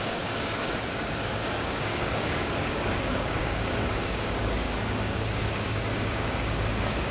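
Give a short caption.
Jet aircraft engines running loud and steady.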